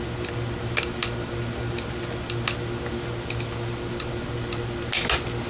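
Flathead screwdriver prying at the plastic keypad bezel of a DirecTV remote control: scattered light clicks and ticks of metal on plastic, then two sharp plastic snaps close together near the end as the bezel's clips let go.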